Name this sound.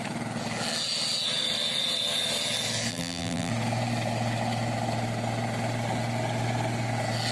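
concrete mixer truck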